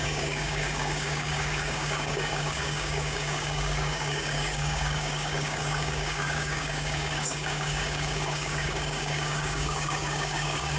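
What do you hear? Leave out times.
Fish frying in hot oil in a pan, a steady sizzle with a low hum underneath.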